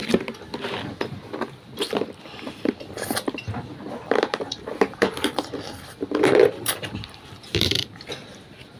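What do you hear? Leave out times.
A child slurping and chewing instant ramen noodles close to the microphone, with short clicks now and then from a steel fork and spoon against a steel plate.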